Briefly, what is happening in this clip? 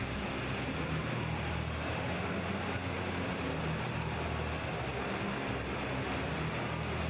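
Swimming race in an echoing indoor pool hall: a steady wash of splashing water and crowd noise over a low hum.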